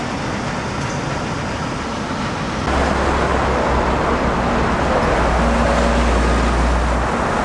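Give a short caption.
Road traffic on a busy city street: cars passing with a steady noise of engines and tyres.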